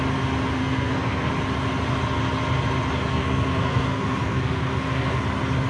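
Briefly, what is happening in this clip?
Hydraulic excavator's diesel engine and hydraulic pumps running steadily as the long-reach demolition boom and shear are worked, a continuous hum with a constant whine.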